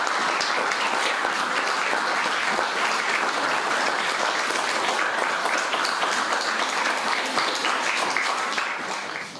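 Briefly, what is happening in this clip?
Audience applauding, a dense patter of many hands clapping.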